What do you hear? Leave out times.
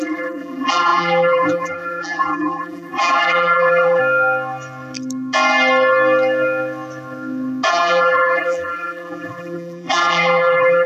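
Church bells in a village bell tower ringing a peal.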